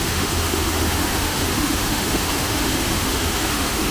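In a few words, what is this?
waterfall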